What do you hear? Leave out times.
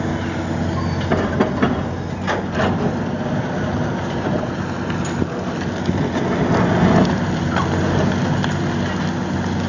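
Liebherr R954C high-reach demolition excavator's diesel engine running steadily under hydraulic load while its crusher bites into a concrete building, with concrete crunching and debris falling.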